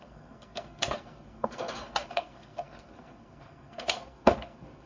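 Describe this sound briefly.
Plastic parts of an old electric fan clicking, clattering and knocking as the fan is taken apart by hand. The sounds come in irregular bursts.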